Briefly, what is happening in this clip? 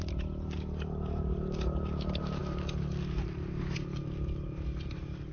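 Plastic and foil food packets crinkling and rustling as hands pick at food, with scattered clicks of handling and chewing, over a steady low hum.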